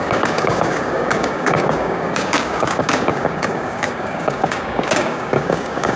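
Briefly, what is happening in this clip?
Skateboard on concrete: wheels rolling, with many sharp clacks of the board popping and landing.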